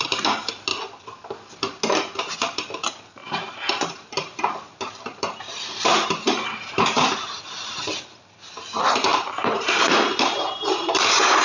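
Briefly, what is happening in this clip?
Metal spoon scraping and clinking against a pan while stirring and pressing a thick rice-flour dough, in uneven strokes with two short pauses.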